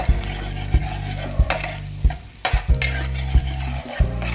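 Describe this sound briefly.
A spatula stirring chopped garlic in hot oil in a frying pan: irregular scrapes and sharp taps of the spatula against the pan over the sizzle of frying, with a steady low hum underneath.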